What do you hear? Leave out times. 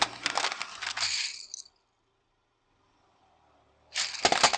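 Bundle of wooden coloured pencils cracking, snapping and clattering under a car tyre.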